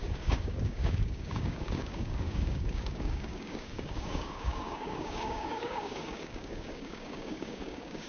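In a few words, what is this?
wind noise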